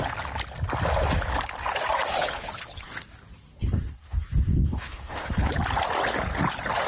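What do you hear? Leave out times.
Bunch of taro leaves being dunked and swished in a metal bucket of water, splashing and sloshing.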